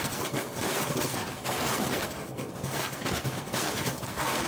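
Fabric rustling and shuffling as folded towels are stuffed down into a Navy sea bag, with one sharp knock about three seconds in.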